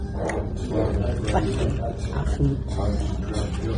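Dining-room background: a steady low rumble under indistinct murmured voices, with a few faint clicks.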